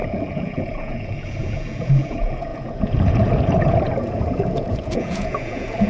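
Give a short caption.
Scuba diver breathing through a regulator underwater.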